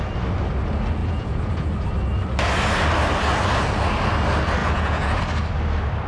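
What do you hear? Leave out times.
Rocket of a MICLIC mine-clearing line charge rushing away after launch.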